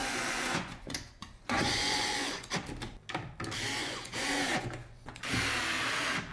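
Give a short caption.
Cordless electric screwdriver driving screws into an espresso machine's plastic base plate.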